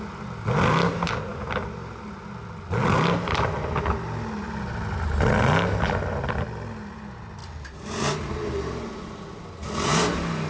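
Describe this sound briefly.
BMW M550i's twin-turbo V8 with a Stage 3 aftermarket exhaust.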